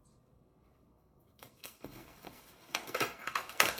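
A zipped pencil pouch being handled and folded up on a table: quiet for about the first second and a half, then a run of irregular rustles and light knocks, loudest near the end.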